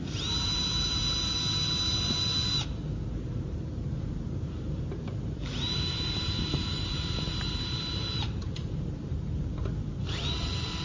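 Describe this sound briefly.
Cordless drill-driver backing screws out of the underside of an electric scooter's deck.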